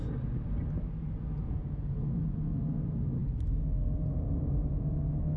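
The 1.4-litre turbocharged four-cylinder of a Fiat 124 Spider Abarth running at road speed, heard from the open cockpit over wind and road noise. The engine note is steady, with a brief dip a little past halfway.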